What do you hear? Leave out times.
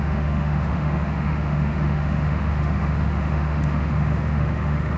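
Scania P380 truck's diesel engine running steadily at low revs as it slowly pulls a lowboy trailer.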